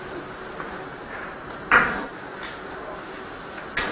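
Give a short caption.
Four short knocks or clatters.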